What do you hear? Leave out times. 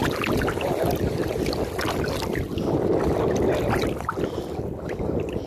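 Shallow seawater sloshing and splashing as someone wades through it, with wind on the microphone.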